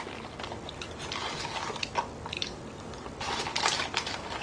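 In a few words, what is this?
chewing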